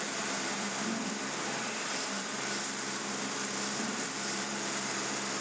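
Steady mechanical hum made of several even tones, with a loud hiss over it.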